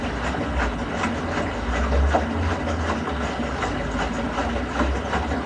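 Beko front-loading washing machine running its wash cycle: a low drum-and-motor hum that swells and eases, with soft clicks and swishes repeating about two to three times a second.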